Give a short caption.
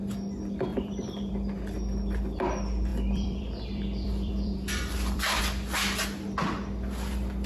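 Hand-handling noises: a few sharp clicks and some rustling as hose clamps are worked back onto the outboard's fuel filter hoses, over a faint steady hum.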